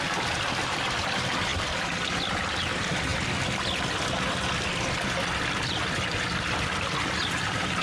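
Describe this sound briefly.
Pump-fed water running steadily down a clear riffle sluice and splashing into a plastic tub.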